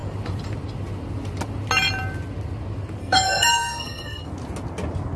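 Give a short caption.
Lug nuts being worked off the rear steel wheel of a Toyota Land Cruiser pickup with a lug wrench and by hand: scattered metal clicks and knocks.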